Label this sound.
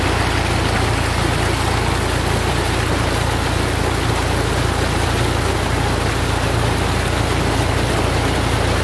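gushing water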